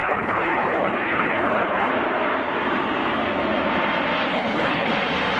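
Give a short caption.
Boeing 747-400 airliner's four Rolls-Royce RB211 turbofan engines on final approach: a rushing jet noise that grows steadily louder as the aircraft nears and passes low overhead.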